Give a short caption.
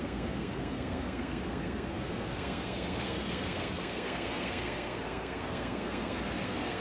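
Automatic tunnel car wash running: water spray and rotating wash brushes working over a vehicle make a steady rushing hiss.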